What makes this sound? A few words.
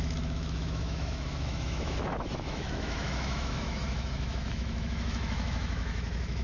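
motorcycle engine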